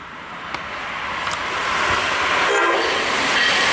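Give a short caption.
An Amtrak Siemens ACS-64 electric locomotive and its passenger cars pass through a station at speed, with wheels rushing and clattering on the rails.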